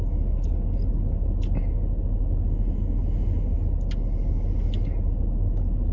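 Steady low rumble inside a car's cabin, with a few faint clicks scattered through it.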